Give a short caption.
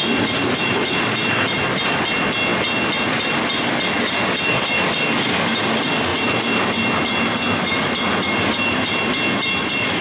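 Union Pacific double-stack intermodal freight train rolling past close by: a steady loud rumble and rattle of wheels on rail, with a thin, faint, steady high squeal over it.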